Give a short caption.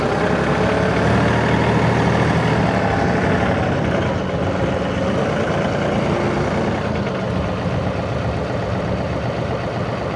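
John Deere 2038R compact tractor's three-cylinder diesel engine running steadily, with a faint whine that drifts up and down in pitch.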